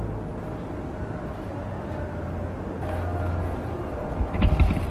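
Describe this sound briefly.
Steady low outdoor rumble of wind and distant traffic.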